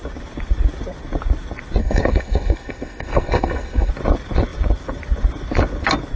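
Yamaha Serow 225 trail motorcycle jolting over a rutted, rocky dirt track: irregular knocks and rattles from the bike and its fittings over a low rumble, the sharpest knock about five and a half seconds in.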